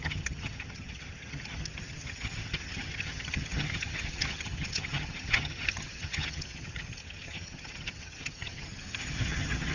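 Head alpine skis hissing and scraping over packed snow on a downhill run, with scattered sharp ticks. Wind rumbles on the microphone underneath; the hiss and rumble swell about nine and a half seconds in.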